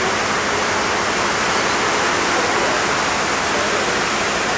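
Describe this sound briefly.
Steady rushing of seawater churned up by the car ferry's propellers as it pulls away from the quay, with a faint low hum underneath.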